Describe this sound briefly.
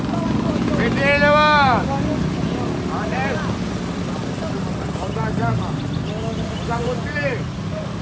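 Congested street traffic: the diesel engine of a large coach bus running steadily close by among motorbikes, with people's voices around.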